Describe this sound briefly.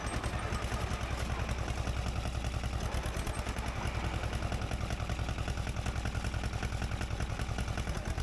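Fiat 355C crawler tractor's diesel engine running steadily with a rapid, even knocking beat.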